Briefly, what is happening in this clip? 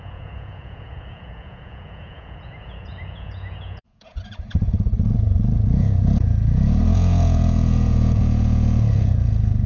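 Spring peepers calling faintly as a steady high chorus.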